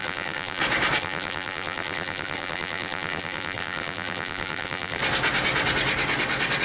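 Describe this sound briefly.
1916 Waterloo steam traction engine running, its steam engine chugging in a steady, even rhythm with mechanical clatter.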